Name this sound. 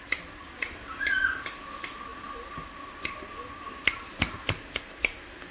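cat claws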